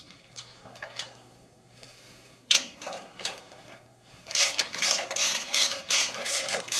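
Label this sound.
ratchet wrench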